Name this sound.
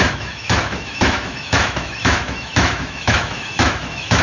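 tea machine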